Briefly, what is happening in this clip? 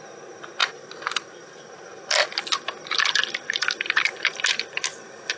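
Sharp clicks and wet crunching from a pearl mussel being opened and its pearls handled.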